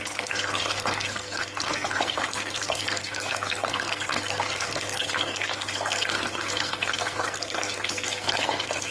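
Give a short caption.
Aquarium water trickling and bubbling steadily, full of tiny drips and splashes, over a low steady hum.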